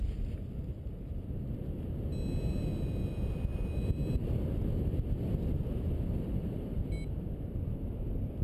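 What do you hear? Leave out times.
Airflow buffeting the microphone of a camera on a paraglider in flight: a steady low rumble.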